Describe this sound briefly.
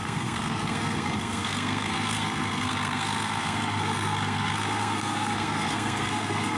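Caterpillar D3K crawler bulldozer's diesel engine running steadily under working load as it shoves soil.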